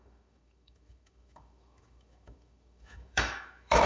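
Wire cutters snipping through leads on a speaker crossover board. A few faint ticks come first, then two sharp snips about half a second apart near the end, the second louder.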